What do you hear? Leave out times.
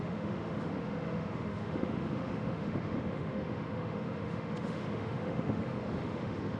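A steady low engine drone under a hiss of wind and water.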